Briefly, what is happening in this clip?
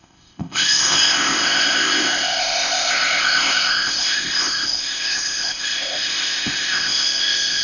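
Ryobi trim router cutting a round-over on the edge of an aluminium bar.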